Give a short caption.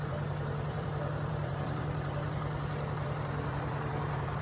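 Wooden river ferry's engine running steadily under way: a constant low drone with a fast, even beat.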